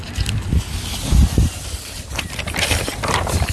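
Phone handled with its microphone rubbing against a cotton shirt: muffled scratchy rustling over low thumps, with a couple of heavier knocks near the middle.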